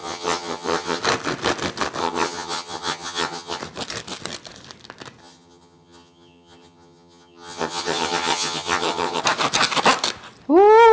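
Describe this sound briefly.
Chef's knife sawing through the crisp crust of a freshly baked French baguette, the crust crackling and crunching with each stroke, in two long bouts with a pause between them.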